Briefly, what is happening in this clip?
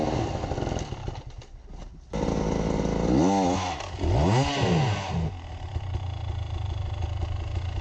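Enduro motorcycle engines revving hard in repeated bursts on a rock-ledge climb, the pitch sweeping up and down with the throttle.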